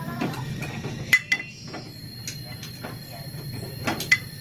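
Sharp metal-on-metal clinks as a steel gear is worked off its shaft in an opened motorcycle engine crankcase: two clinks about a second in and two more near the end, each ringing briefly.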